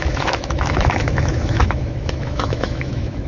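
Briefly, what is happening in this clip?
A car tyre slowly rolling over plastic bottles and cups packed with water beads: thin plastic crackling and crunching in bursts. Between the bursts the car's engine runs low.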